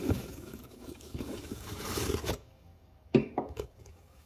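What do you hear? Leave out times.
Packaging of a boxed fireworks assortment being cut and torn open, with scraping, crinkling and a few sharp knocks as the box is handled.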